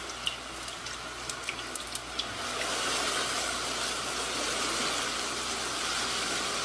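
Muddy floodwater rushing down a street in a steady torrent, a dense hiss that grows louder about two and a half seconds in.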